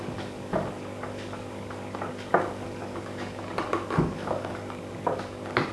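Hand saddle-stitching leather: faint, irregular small ticks and taps as a needle and brown waxed thread are worked through the punched holes and the leather is handled.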